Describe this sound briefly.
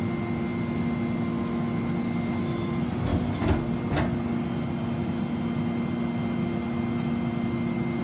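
Rear-loading McNeilus garbage truck running its packer cycle. The diesel engine rises from idle to a raised, steady speed, with a few clanks as the hydraulic packer blade sweeps and compacts the load of yard waste.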